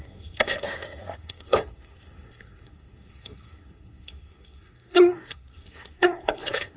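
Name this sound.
spoon on pan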